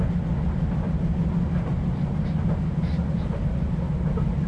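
Subway train running, heard from inside the car: a steady, loud low rumble with even noise above it.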